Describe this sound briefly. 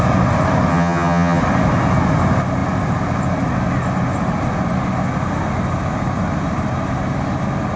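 Marksan K-BOS MS1200 tracked combine harvester running steadily while cutting rice, its engine and threshing machinery giving a continuous drone.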